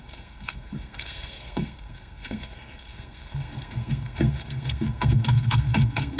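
Hands patting, slapping and pressing a hand-built clay bowl: a run of soft thumps with sharper clicks, coming thicker and louder in the second half.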